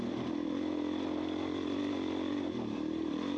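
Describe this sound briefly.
Suzuki DR-Z400 single-cylinder four-stroke dirt-bike engine running under load on a dirt track.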